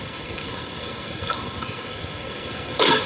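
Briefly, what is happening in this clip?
Water poured from a steel bottle into a metal cooking pot.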